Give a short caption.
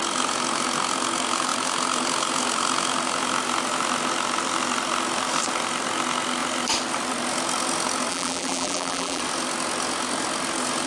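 A steady hum with a few pitched tones throughout.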